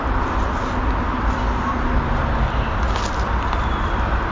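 Steady outdoor background noise with a low rumble, broken by a few faint clicks.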